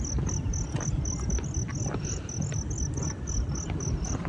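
An insect chirping steadily, a high pulse repeated about four times a second, typical of a field cricket.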